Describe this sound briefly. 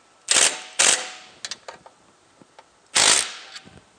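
Cordless impact driver spinning a socket onto bolts in short trigger bursts.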